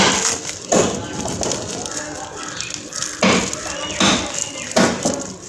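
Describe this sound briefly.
Plastic bubble-wrap packaging crinkling and crackling as hands pull it apart and peel it open, in irregular crackles one after another.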